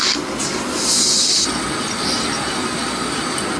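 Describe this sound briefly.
Kitchen food-prep sounds: a spoon clinking and scraping against ice cubes in a plastic cup, heard as a string of sharp clicks.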